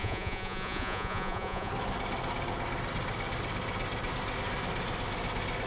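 Caterpillar Challenger MT875 track tractor's diesel engine running steadily, heard from inside the cab.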